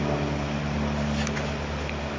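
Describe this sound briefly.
A motor engine drones steadily.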